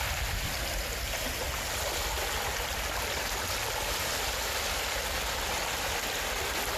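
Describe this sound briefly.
Small sea waves breaking and washing up over wet sand at the water's edge: a steady rush of surf that swells and eases from wave to wave.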